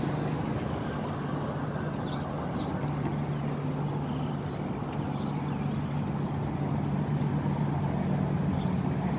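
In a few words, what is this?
traffic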